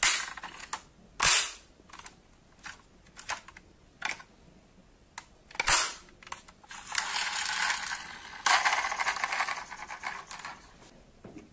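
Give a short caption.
Sharp clicks and clacks of die-cast model car doors being swung open and snapped shut by hand, scattered irregularly.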